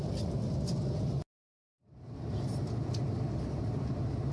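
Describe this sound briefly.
Steady low rumble of an Airbus A330-300 airliner cabin in cruise, engine and airflow noise.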